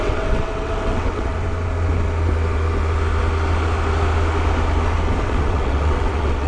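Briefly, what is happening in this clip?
Motorcycle engine heard from on board, under a steady rumble of wind on the microphone.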